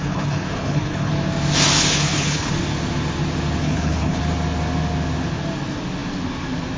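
Inside a Heuliez GX 127 city bus under way: its Iveco Tector 6 six-cylinder diesel engine running steadily under the ride noise. About one and a half seconds in there is a short, loud hiss.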